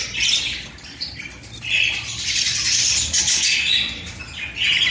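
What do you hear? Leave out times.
Budgerigar chicks squawking almost without pause, raspy and scratchy.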